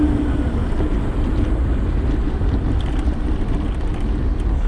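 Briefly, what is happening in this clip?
Wind buffeting a handlebar-mounted action camera's microphone while riding an electric scooter or e-bike.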